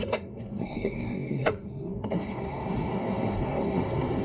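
Engine and road noise heard inside the cabin of a Jeep Grand Cherokee Trackhawk (supercharged 6.2-litre V8). A few light clicks and a faint tone come in the first two seconds, then from about two seconds in the running becomes a steadier, louder hum.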